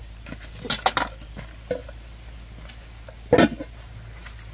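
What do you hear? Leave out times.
Scattered knocks and scrapes of cookware being handled.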